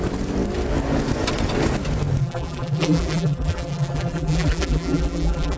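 Rally car engine running under load, heard inside the cabin while driving a snowy stage, its note rising a little about one and a half seconds in and falling back near the end. Tyre and road noise with scattered short knocks runs underneath.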